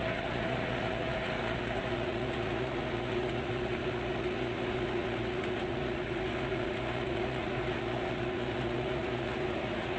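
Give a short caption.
Goggomobil's small air-cooled two-stroke twin engine running steadily at cruising speed, heard from inside the cabin together with tyre and road noise.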